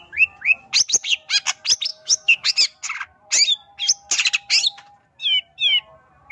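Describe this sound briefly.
Long-tailed shrike (pentet) singing: a fast, chattering run of short, sharp, high notes and squeaks.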